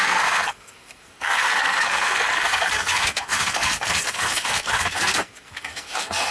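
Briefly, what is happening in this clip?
A hand scraper dragged over a wooden coffee tabletop, scraping off the splintered remains of its old surface.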